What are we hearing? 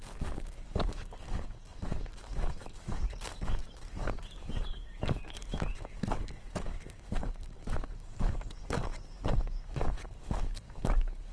Sound effects > Human sounds and actions
Walking on dirt and a few cobble country side path
Subject : Walking, holding a tripod with a Tascam FR-AV2, Rode NT5 Date YMD : 2025 04 18 Location : Gergueil France. Hardware : Tascam FR-AV2, Rode NT5 WS8 windcover. Weather : Half cloudy half clear. Little to no wind. Processing : Trimmed and Normalized in Audacity.
country-side, dirt, earth, foot-steps, footsteps, FR-AV2, gravel, NT5, path, Rode, Tascam, walking